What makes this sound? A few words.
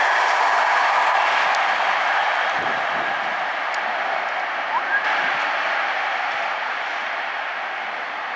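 passenger train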